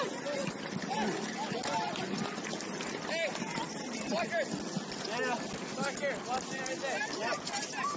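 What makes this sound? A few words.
shouting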